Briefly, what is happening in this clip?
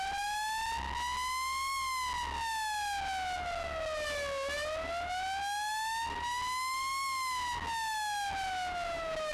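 Ambulance siren on a slow wail.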